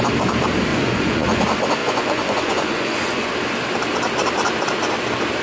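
A coin scratching the coating off a paper lottery scratch-off ticket: a quick, continuous run of short rasping strokes.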